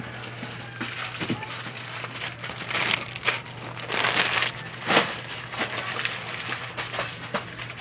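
Plastic snack wrappers and bagged packs crinkling as they are handled, in irregular bursts that are loudest around the middle, over a steady low hum.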